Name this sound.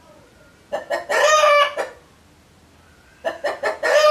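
rooster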